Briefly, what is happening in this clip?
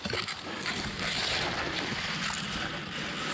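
Leaves and branches rustling and scraping against the camera and pack as someone pushes through dense bush on foot, with a few sharp cracks of twigs.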